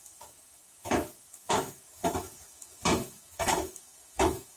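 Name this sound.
animal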